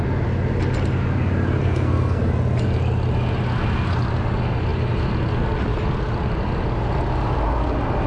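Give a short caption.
Steady wind rushing over a GoPro action camera's microphone while cycling, mixed with road traffic noise from passing cars.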